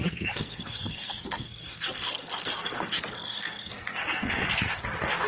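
Fishing reel clicking in quick, uneven runs of ratchet-like ticks while line is worked against a heavy fish on a bent rod.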